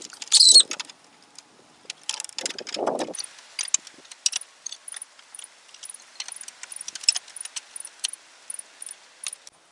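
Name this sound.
roof tiles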